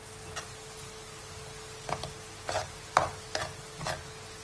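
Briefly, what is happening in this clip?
Sliced mushrooms and onions sizzling in a frying pan while a metal slotted spoon stirs them, scraping and knocking against the pan many times at an irregular pace. A steady hum runs underneath.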